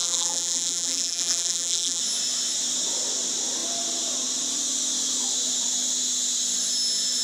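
Bacci Artist six-axis CNC router's spindle running at high speed and cutting a wooden workpiece: a loud, steady, high-pitched whine with hiss that holds level throughout.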